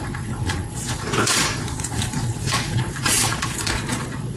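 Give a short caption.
Scattered light clicks and knocks of hand tools and small metal parts being handled on an engine.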